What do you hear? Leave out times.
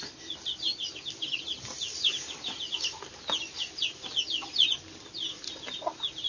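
Chicks peeping.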